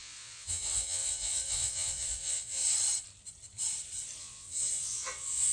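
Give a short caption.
Sesame seeds dry-roasting in an iron frying pan.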